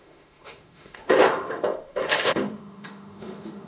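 Metal clatter from a thin sheet-metal cover and hand tools being handled: two loud clanks, about one and a half and two and a half seconds in, with the sheet ringing faintly after the second.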